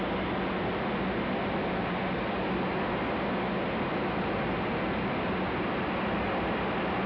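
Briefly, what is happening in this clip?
The four Pratt & Whitney R-1830 Twin Wasp radial engines and propellers of a B-24 Liberator bomber running steadily in flight, heard from inside the nose as a loud, even drone.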